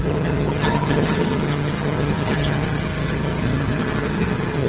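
Riding lawn tractor's engine running at a steady speed as the tractor drives along.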